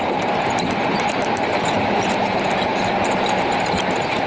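Steady road and tyre noise heard inside a vehicle driving on a wet highway in rain, with many light, quick ticks.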